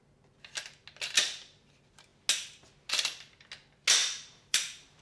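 A series of about seven sharp clacks over four seconds, each dying away quickly with a short ringing tail.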